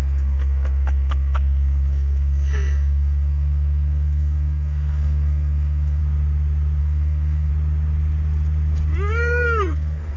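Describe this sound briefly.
Honda K20Z3 four-cylinder engine of a 2006 Civic Si running steadily at low cruising speed, heard from inside the cabin.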